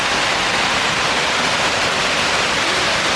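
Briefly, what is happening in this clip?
Steady rushing of the Dim River's flowing water, an even unbroken noise.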